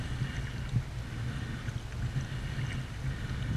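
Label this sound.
kayak paddle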